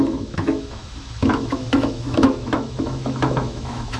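Steel tongue-and-groove pliers clinking and knocking against a faucet's brass supply-line fitting and the stainless steel sink deck as the fitting is worked loose, an irregular series of sharp metal knocks with the sink ringing briefly after several of them.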